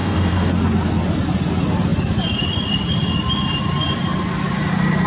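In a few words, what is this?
vehicle engine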